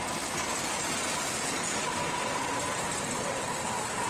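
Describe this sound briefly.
Electric model train running past on layout track, its wheels clicking over the rails, with a thin steady whine, over steady hall noise.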